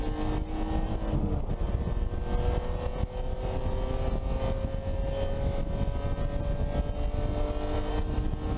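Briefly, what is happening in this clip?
BMW E30 race car's engine heard from inside the stripped cabin over loud road noise: the engine note drops early on.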